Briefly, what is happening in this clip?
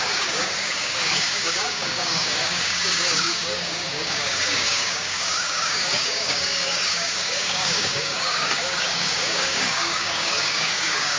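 Several electric 1/10-scale modified RC buggies racing on an indoor dirt track: a steady, hissing blend of motor whine and tyres on dirt, with indistinct voices in the background.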